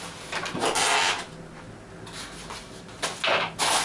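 Foam canopy of a model plane pulled off its fuselage with a rubbing scrape, then a sharp knock about three and a half seconds in as it is set down on a wooden desk.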